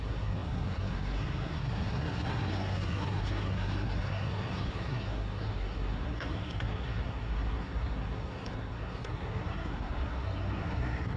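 Steady low rumble of city street traffic, with two short sharp clicks about halfway through, half a second apart.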